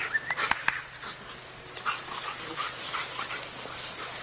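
A rottweiler panting and whining in short repeated bursts, with two sharp clicks just under a second in.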